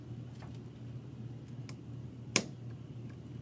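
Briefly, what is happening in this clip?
Handling sounds of thin wires and a plastic electrical connector: a few sharp clicks.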